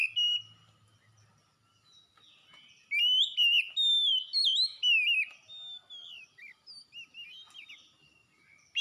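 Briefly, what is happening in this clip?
Oriental magpie-robin (kacer) singing in energetic bursts of quick, varied whistled notes.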